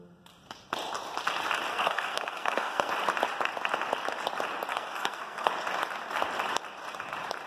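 The last violin-and-piano chord dies away, then audience applause starts about half a second in, a dense spatter of hand claps that carries on steadily.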